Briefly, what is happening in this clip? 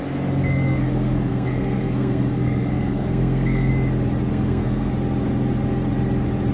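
An older Honda Civic sedan started with the key: a click or two at the ignition.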